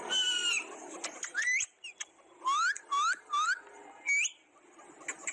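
Alexandrine parakeet calling: a call with stacked tones just before half a second in, then short rising whistled notes, three in quick succession about two and a half seconds in and another soon after, with scattered sharp clicks between.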